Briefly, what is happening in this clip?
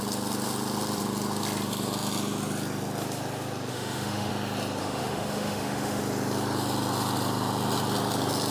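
Kohler Command Pro gasoline engine of a remote-control slope mower running steadily under load as its raised deck chews through chest-high brush, without bogging down.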